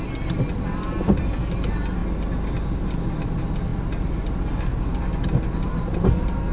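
Car engine idling with a steady low hum, heard from inside the cabin while stopped at a light. A few light clicks and two soft thumps come through over it.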